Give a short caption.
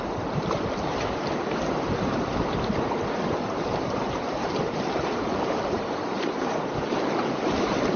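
Shallow river rapids rushing and gurgling around a packraft close at water level.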